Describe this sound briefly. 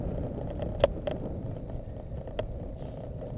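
Riding noise picked up by a camera on a road bicycle climbing on tarmac: a low rumble of wind and tyres, a steady hum, and scattered clicks and rattles from the bike and camera mount.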